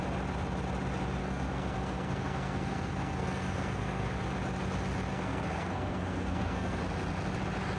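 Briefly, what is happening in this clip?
Diesel tractor engine working hard at full throttle as a red International tractor drags the weight-transfer sled.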